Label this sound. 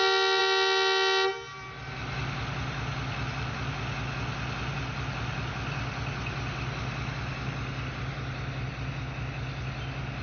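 diesel locomotive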